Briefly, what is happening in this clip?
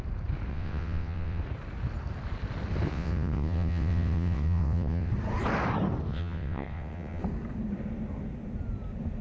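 Airflow buffeting the action camera's microphone during a tandem paraglider flight: a steady low rumble that swells and eases with the gusts.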